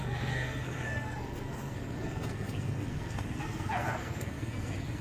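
Steady low background hum with two short falling animal calls, one about four seconds in and one near the end.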